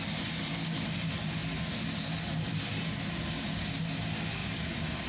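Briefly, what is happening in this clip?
Electric sheep-shearing handpiece on an overhead shearing-plant drive, running steadily as it cuts through the fleece, with a constant low hum.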